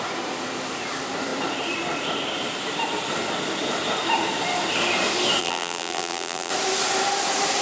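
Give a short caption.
Keihan electric commuter train running along the platform: a steady rumble of wheels on rail with a faint motor whine.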